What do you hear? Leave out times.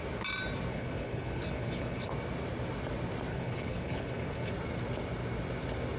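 Knife cutting an onion on a plastic cutting board: light taps and clicks of the blade.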